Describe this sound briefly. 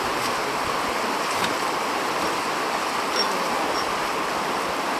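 Steady rush of a fast, shallow river running over a rocky bed.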